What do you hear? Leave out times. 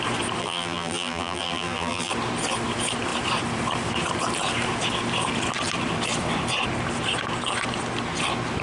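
French bulldog chewing and gnawing a wooden stick: irregular crunches and clicks.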